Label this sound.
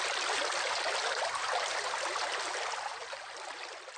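water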